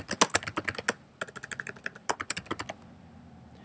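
Computer keyboard typing: a quick run of light keystrokes that stops about three seconds in.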